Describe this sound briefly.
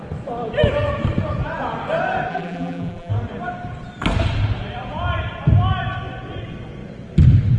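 Echoing sound of an indoor soccer game: players' shouts and voices.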